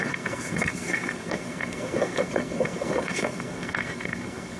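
Handling noise as a camera is repositioned over a tabletop: scattered small clicks and taps, with one sharp click about four seconds in. Near the end there is a brief crinkle of the clear plastic bags holding the model kit parts.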